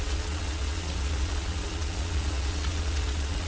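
Steady loud low electrical hum with hiss, the recording's constant background noise, with a couple of faint clicks, about the time the font-size command is typed into the code.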